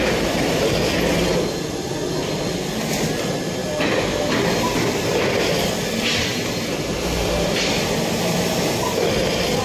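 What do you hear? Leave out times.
Steady din of industrial sewing machines running on a factory floor, with scattered clicks and knocks.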